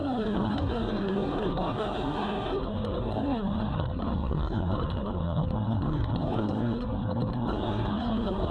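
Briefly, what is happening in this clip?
Blade 350 QX2 quadcopter's electric motors and propellers buzzing loudly on the onboard camera's microphone in flight.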